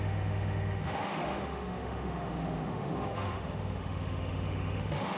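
2018 Mercedes-AMG C63 S coupe's twin-turbo V8, fitted with aftermarket downpipes and on its previous tune, running loud at idle and revved twice, about a second in and about five seconds in, each rev followed by a high whine falling away. There are no crackles after the revs.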